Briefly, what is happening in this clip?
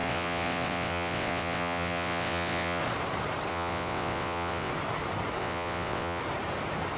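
Mountain waterfall rushing.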